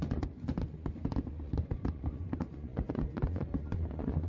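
Aerial fireworks exploding in a rapid, irregular string of bangs and crackles, several a second, over a steady low rumble.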